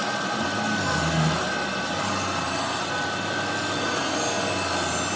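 Electric arc welding on a truck differential spider shaft, building up the worn shaft with weld; the arc runs steadily without a break.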